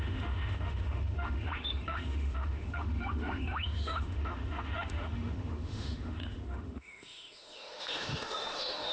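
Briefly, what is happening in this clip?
Rapid, high-pitched chirping calls over a steady low hum.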